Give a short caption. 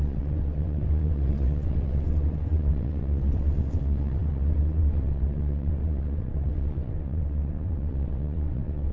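Steady low rumble of a car driving, heard inside the cabin: engine and tyre noise on wet pavement.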